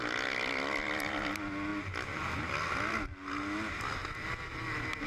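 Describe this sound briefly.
Motocross bike engine heard up close while racing, its revs rising and falling through corners and straights.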